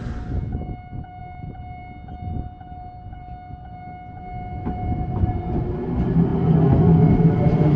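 Railway level-crossing warning bell sounding steadily, then a train approaching with a rumble that grows louder from about five and a half seconds in.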